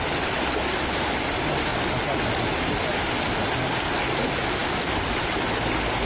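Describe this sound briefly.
Shallow river water rushing over rocks, a steady flowing noise.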